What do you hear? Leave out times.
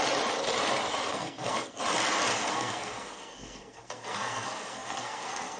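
Model railway rolling stock running along the track: a steady rumbling whir of small wheels on the rails.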